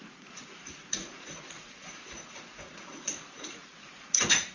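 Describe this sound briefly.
Steel parts and hand tools clanking and knocking on a metal workbench.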